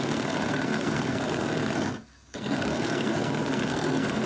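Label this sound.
toy washing machine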